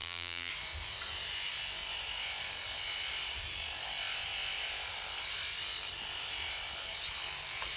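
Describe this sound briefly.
Beiyuan Xpert oil-bath sheep-shearing handpiece, driven by a flexible shaft, running steadily as its comb and cutter clip through fleece. It gives a continuous high-pitched buzzing hiss.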